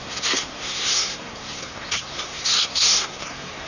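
Fingertips pressing and rubbing along a thin obeche wood top glued onto a miniature workbench frame: about four short, soft scratchy rubs and a small click a little past halfway.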